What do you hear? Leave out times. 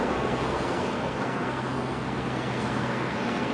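Jet aircraft noise on an airport apron.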